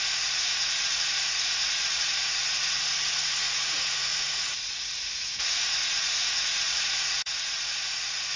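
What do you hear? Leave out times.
Steady hiss with a faint low hum underneath, the noise floor of an old analogue videotape recording.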